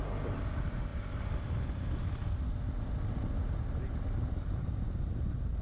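BMW F800GS parallel-twin engine running at a steady cruise through its stock exhaust, mixed with heavy wind rumble on the microphone.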